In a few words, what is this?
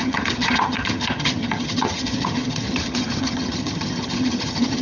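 paper bag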